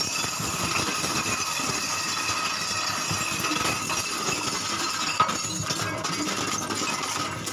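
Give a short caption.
Electric pan mixer for brick mortar running, its heavy roller and scraper arms crushing glass beer bottles in the steel pan: a steady motor whine under constant clinking and crunching of broken glass.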